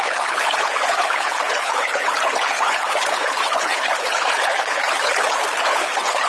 Fish Release
Fish being released into a river
fish, swimming